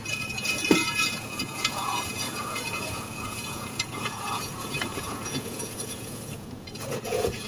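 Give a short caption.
Dry, gritty sand-cement lumps crumbled between the hands, the grit and small stones pouring and falling into a clay pot: a dense, crunchy crackle made of many small ticks.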